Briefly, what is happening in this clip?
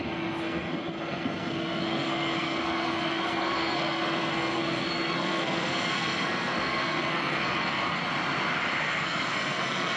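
Jet airliners' turbofan engines running at idle on the apron: a steady, even rush of engine noise with a held low hum and a fainter high whine.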